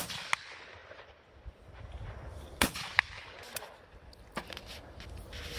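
Two shotgun shots from a break-action shotgun fired at a pair of clay targets, about two and a half seconds apart, followed by a couple of smaller clicks as the gun is broken open.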